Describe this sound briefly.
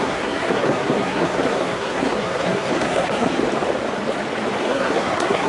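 Running water: a steady, even rush of flowing water, with a few faint clicks over it.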